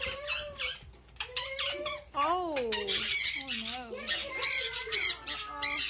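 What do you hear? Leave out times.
Pet parrots squawking harshly again and again, with lower warbling, swooping calls between them.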